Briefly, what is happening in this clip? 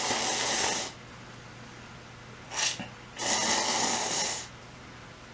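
Close-miked eating sounds.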